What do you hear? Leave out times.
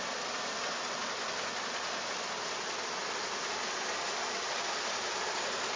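Four-row combine harvester running as it cuts and threshes lodged rice: a steady, dense engine and machinery din.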